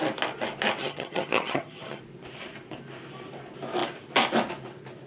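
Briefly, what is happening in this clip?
A blade scraping and slitting through the tape and cardboard of a parcel, in several scratchy bursts with a few sharp clicks, over a steady low hum.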